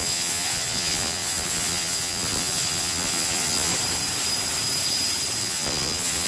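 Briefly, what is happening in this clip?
Erickson S-64 Air-Crane heavy-lift helicopter running, its turbine engines and rotor making a steady rush with a high, steady turbine whine over it.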